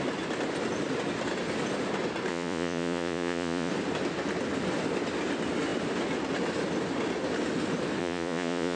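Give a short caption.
Covered hopper cars of a grain train rolling past, their steel wheels running steadily on the rails.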